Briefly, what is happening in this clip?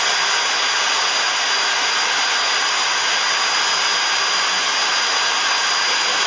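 Weldy EX2 handheld plastic extrusion welder running steadily as it lays a bead on plastic sheet: the even blowing of its hot-air blower with a steady high whine.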